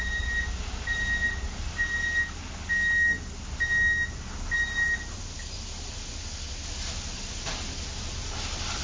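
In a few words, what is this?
truck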